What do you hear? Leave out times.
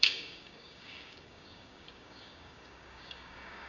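Steel hand tool clicking and scraping against a snap ring on a hydraulic cylinder pin, as it is pried at.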